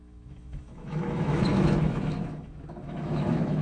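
Sliding chalkboard panels rolling along their tracks as they are moved up and down, in two long pushes, the first about a second in and the second near the end.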